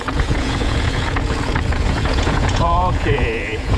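Mountain bike riding down a rocky dirt singletrack, heard through a bike- or body-mounted action camera: a dense low rumble of wind on the microphone and tyres rolling over stones, with small rattles and knocks from the bike.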